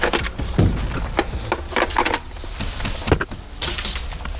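Airsoft gunfire: a dozen or so irregular sharp snaps and knocks, some in quick clusters, with two heavier thuds, over a low outdoor background.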